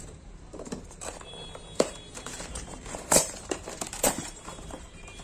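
Plastic toy loader being worked out of its polystyrene foam packing tray: the foam creaks and rubs, with sharp cracks about two seconds in and a louder pair around three and a half and four seconds in.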